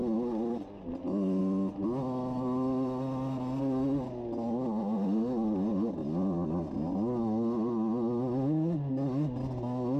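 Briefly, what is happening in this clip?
Valenti RME 50cc two-stroke enduro motorcycle engine under way, its pitch rising and falling again and again as the throttle is opened and closed, with a few short drops in revs and loudness.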